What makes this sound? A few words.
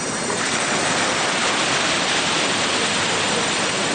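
wind and water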